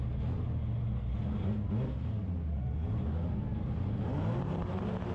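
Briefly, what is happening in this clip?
A car's engine pulls hard away down a drag strip.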